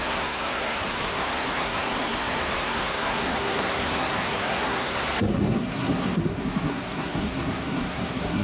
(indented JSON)
{
  "title": "Yonghe, New Taipei City - Heavy thundery showers",
  "date": "2010-08-12 15:19:00",
  "description": "Heavy thundery showers, Sony ECM-MS907, Sony Hi-MD MZ-RH1",
  "latitude": "25.00",
  "longitude": "121.52",
  "altitude": "20",
  "timezone": "Asia/Taipei"
}